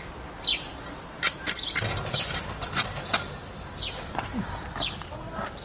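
Small birds chirping in short, high notes that fall in pitch, several times, over the scrapes and knocks of a shovel digging in dry, clumpy soil.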